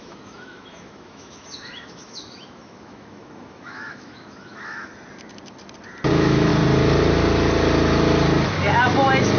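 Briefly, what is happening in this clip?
A run of cut-together outdoor sounds: a long stretch of loud, even rushing noise.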